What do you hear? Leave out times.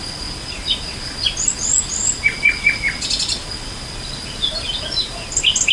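Several small birds singing.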